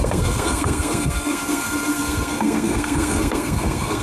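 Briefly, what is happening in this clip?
Chubu PRO CHEF SU-20A electric meat slicer running, its circular blade slicing raw pork belly as the carriage is worked back and forth. A steady motor hum under low rumbling, with irregular clicks and knocks from the carriage and handling.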